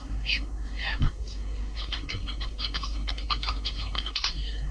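Computer keyboard being typed on in quick runs of faint key clicks, with one sharper click near the end.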